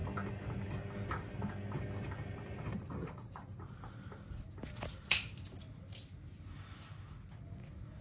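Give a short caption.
AEG Öko Lavamat 6955 Sensorlogic front-loading washing machine in its hot main wash with the heater off, the drum motor humming steadily as the drum turns the wet laundry, with light ticking.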